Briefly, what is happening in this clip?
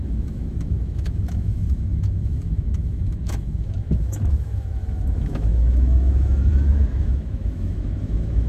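Low rumble of a car's engine and tyres heard from inside the cabin as it drives slowly and pulls in to park.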